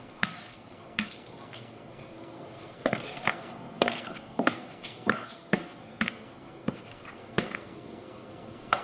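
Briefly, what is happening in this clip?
Metal serving spoon clinking and scraping against a plastic bowl and ceramic plates as pasta is spooned out, with an irregular run of taps and knocks.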